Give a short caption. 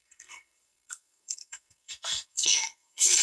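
A person eating ramen noodles and chicken: irregular chewing and lip-smacking mouth noises, with short gaps between them.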